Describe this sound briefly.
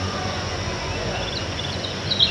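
Outdoor roadside ambience.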